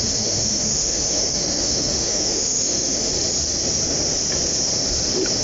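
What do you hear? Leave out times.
Steady chorus of crickets chirping.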